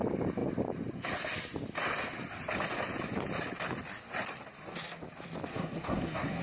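A stunt car crashing off the road into a dry field: a burst of harsh, rough noise with repeated knocks starts about one and a half seconds in, over wind buffeting the microphone.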